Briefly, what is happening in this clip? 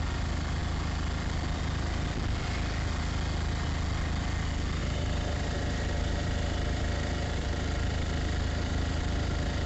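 Vehicle engine heard from inside the cab while driving, a loud steady running hum with a low drone and a set of steady tones.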